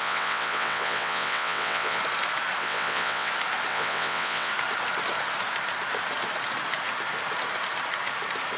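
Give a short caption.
A model coal train's cars rolling along the track in a steady run of wheel noise with faint clicks, slowly fading.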